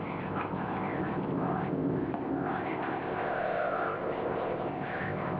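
CB radio receiver's speaker giving out steady band noise with several steady whistling tones from carriers on the channel, one coming in about halfway through. A faint garbled voice warbles through partway along.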